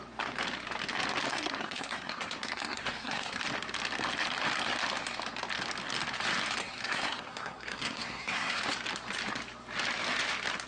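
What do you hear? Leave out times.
Thick plastic fish-transport bag crinkling and crackling continuously as hands twist and grip its neck.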